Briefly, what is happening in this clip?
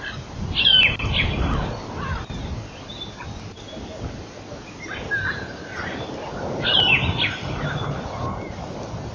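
Several wild birds calling in short chirps and trills over a steady background hiss.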